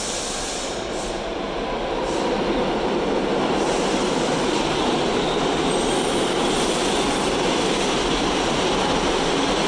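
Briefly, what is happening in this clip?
New York City subway train pulling out of an underground station.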